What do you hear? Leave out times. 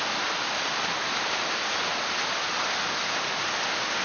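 Water from a garden water feature splashing and falling steadily in an even rush.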